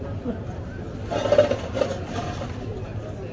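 Indistinct voices of people talking at a coffee stall counter, over steady outdoor street background noise, with a brief louder burst of sound about a second in.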